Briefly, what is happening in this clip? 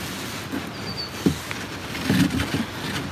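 Plastic kayak bumping and rubbing as the paddler shifts her weight in it against the shore.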